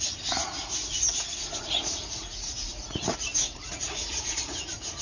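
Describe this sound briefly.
A flock of budgerigars chattering with many short, high chirps, with now and then a flutter of wings.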